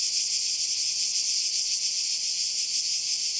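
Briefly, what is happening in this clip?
Chorus of cicadas: a loud, steady, unbroken high-pitched buzz.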